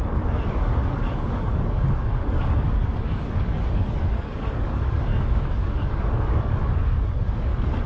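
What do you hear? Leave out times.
Wind rumbling on the microphone during a ride along a highway.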